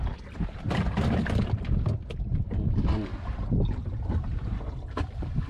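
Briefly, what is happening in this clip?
Wind rumbling on the microphone aboard a small boat at sea.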